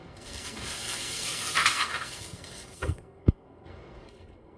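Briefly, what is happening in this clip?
Kitchen containers and utensils being handled.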